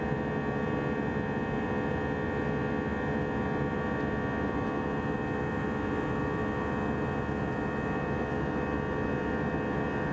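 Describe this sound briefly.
Airbus A319 jet engine and airflow noise heard inside the cabin in flight: a steady, unchanging rush with several steady whining tones on top.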